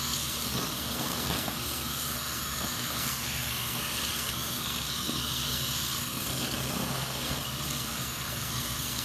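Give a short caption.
Soap-soaked sponge squeezed and worked by hand in a sink of suds, giving a steady wet fizzing of foam over a running tap stream.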